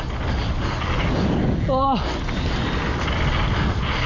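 Mountain bike rolling down a packed-dirt trail, recorded on a GoPro action camera riding with the bike: a steady low rumble of wind on the microphone and tyres on the dirt. About halfway through, the rider gives a short voiced grunt.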